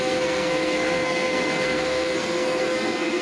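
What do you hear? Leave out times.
Water-electrolysis hydrogen generator rig running under power: a steady hum with one constant tone over an even hiss.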